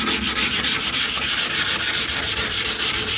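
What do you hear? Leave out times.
Sandpaper rubbed back and forth by hand along a wooden knife handle, a steady scratchy hiss of quick, even strokes.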